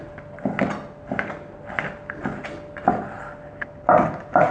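Chef's knife dicing soft matjes herring fillets on a plastic cutting mat over a wooden board: a steady run of knife taps, about two a second, louder near the end.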